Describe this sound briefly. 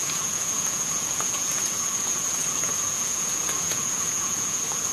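Steady, high-pitched swamp insect chorus, with a hiss above a thinner whine.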